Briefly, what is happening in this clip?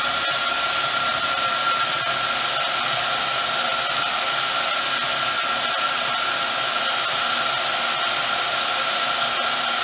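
Vevor portable metal-cutting bandsaw running at its lowest speed setting, its blade slowly cutting through a 10 mm thick, 25 mm wide steel bar under the saw's own weight: a steady whine with high tones that doesn't change.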